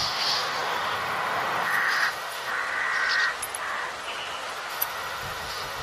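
A crow-family bird cawing: two long, harsh caws about halfway through, with small birds chirping faintly around them.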